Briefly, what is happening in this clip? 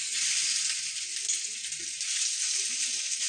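Smokies and sausages sizzling as they fry in hot oil in a frying pan, a steady hiss with many small crackles.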